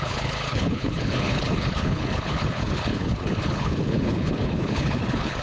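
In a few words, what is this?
rotary tiller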